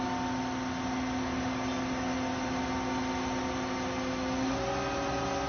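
Engine running steadily, its pitch stepping up about four and a half seconds in.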